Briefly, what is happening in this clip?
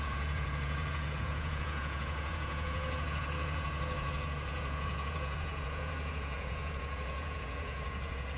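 Wheel loader's diesel engine running steadily.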